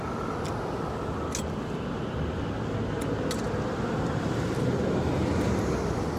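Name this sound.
traffic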